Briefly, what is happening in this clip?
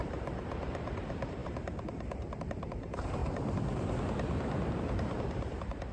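Wooden drumsticks tapping a rubber practice pad in even sixteenth notes, playing a paradiddle and an inverted paradiddle back to back (right, left, right, right, left, right, right, left). The taps run over a steady rumble of wind on the microphone and surf.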